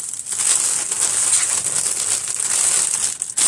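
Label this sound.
cellophane bag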